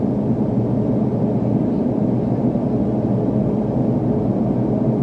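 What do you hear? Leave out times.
Cabin noise inside an MD-80 airliner climbing after takeoff: a steady, unbroken drone of its rear-mounted Pratt & Whitney JT8D turbofans and rushing air, with a few low steady hums in it.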